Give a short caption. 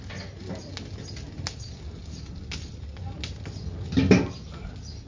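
Open wood fire crackling with scattered small pops over a low rumble of flame, with a couple of louder knocks as burning sticks are pushed about with a stick.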